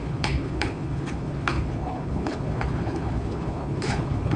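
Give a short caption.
Metal spoon stirring a thick blended chili-and-garlic paste in oil in a nonstick frying pan, scraping the pan bottom with irregular sharp clicks and scrapes against the pan.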